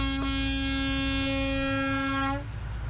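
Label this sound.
truck horn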